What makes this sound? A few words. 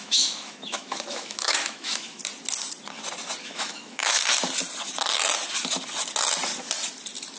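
canvas tearing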